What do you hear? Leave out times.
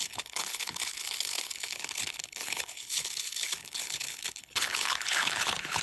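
Clear plastic washi tape being unrolled off its roll and handled, with a crackly peeling sound as the strip comes away from the roll.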